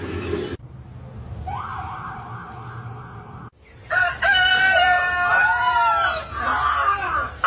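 A rooster crows and a dog howls along with it. The long howl rises and falls over the second half.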